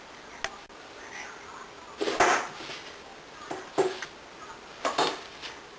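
Handling noise close to the microphone: a sharp click, then a loud thump about two and a half seconds in, followed by several shorter bumps and rustles.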